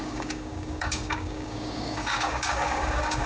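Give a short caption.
Plastic filament spool and filament being handled.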